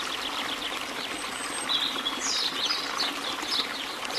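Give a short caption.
Water splashing steadily from a miniature pump's straw outlet into a toy pond.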